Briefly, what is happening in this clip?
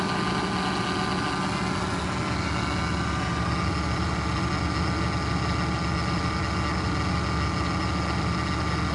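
Blue Bird Wanderlodge bus engine idling, running on its freshly repaired water pump. It is heard close up in the engine bay with a steady high whine over the running.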